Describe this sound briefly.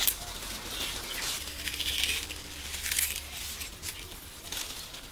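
Metal melon-baller scoop digging into a crisp peach's flesh: a few separate crunching, scraping strokes.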